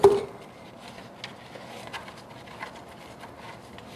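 A sharp clack at the start, then a few light taps and soft scraping of a knife spreading topping onto flatbread on a tray.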